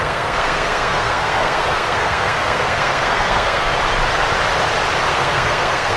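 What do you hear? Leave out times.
Steady rush of a flowing mountain stream.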